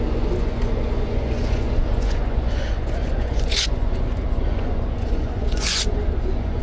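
Nylon tow-strap webbing being handled and folded on asphalt, with two short scraping swishes a couple of seconds apart, over the steady drone of an idling engine.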